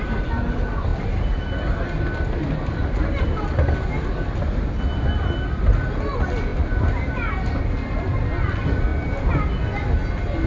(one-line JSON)
{"title": "Taipei Main Station, Zhongzheng District, Taipei City - Taipei Main Station", "date": "2012-12-03 18:06:00", "latitude": "25.05", "longitude": "121.52", "altitude": "12", "timezone": "Asia/Taipei"}